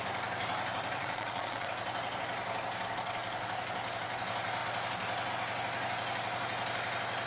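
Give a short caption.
Harley-Davidson Fat Boy 114's Milwaukee-Eight 114 V-twin firing up and idling loudly through Vance & Hines aftermarket pipes.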